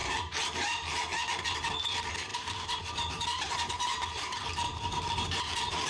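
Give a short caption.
Round steel file rasping back and forth inside the box-end ring of an old steel wrench clamped in a vise, flattening the inside surface of the ring. The rasping is continuous, with a steady high tone running through it.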